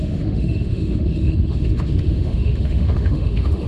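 Steady low rumble of wind and choppy water around a small boat at sea.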